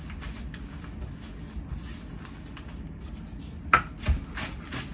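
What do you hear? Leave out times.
Chef's knife chopping fresh cilantro on a wooden cutting board.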